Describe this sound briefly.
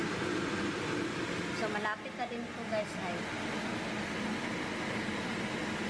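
An electric air fryer runs with a steady fan hum.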